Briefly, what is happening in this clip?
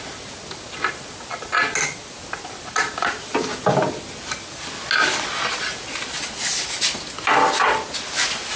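Wood screws being turned by hand with a screwdriver through a wooden leg bracket: irregular short scraping, creaking turns as the threads bite into the wood, with brief pauses between.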